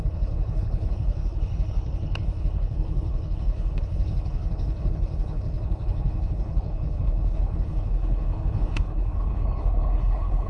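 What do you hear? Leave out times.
Heavy diesel freight locomotive engine running with a steady low pulse beside a train of freight wagons.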